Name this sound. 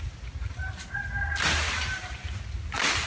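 bamboo branches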